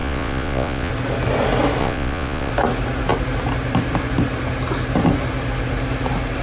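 A few sharp plastic clicks and knocks, about five between two and a half and five seconds in, from hands fitting a lamp socket and its cord into 3D-printed plastic panels, after a brief rustle of handling. A steady low hum runs underneath.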